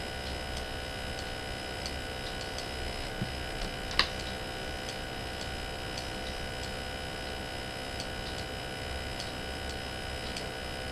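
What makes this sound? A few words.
computer mouse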